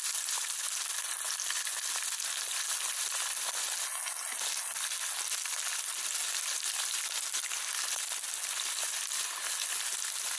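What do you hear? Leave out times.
Chicken frying in hot oil: a steady sizzle with scattered crackles and pops.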